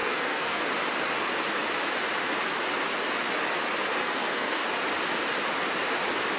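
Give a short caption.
Waterfall water rushing in a steady, unbroken hiss.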